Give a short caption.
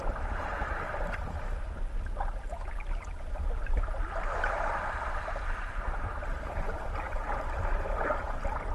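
Muffled underwater water noise heard through a GoPro Hero 3 Black's waterproof housing.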